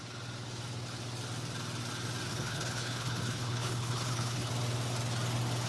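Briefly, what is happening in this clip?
Resistance seam welding machine running as its copper wheel electrode rolls along the seam of a stainless steel drum sheet, welding it progressively.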